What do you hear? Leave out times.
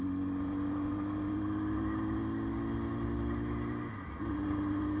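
Motorcycle engine running steadily on the road, heard from on the bike. Its note eases down slightly and climbs back.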